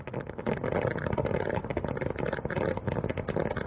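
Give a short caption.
Fireworks display: a dense barrage of aerial shells bursting into crackling stars, a continuous rapid crackle of many small reports.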